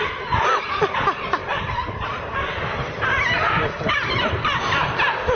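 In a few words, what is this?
laughter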